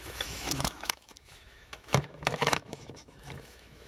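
Scattered light clicks and knocks of handling as the camera and hand tools are moved about, with a sharper knock about two seconds in.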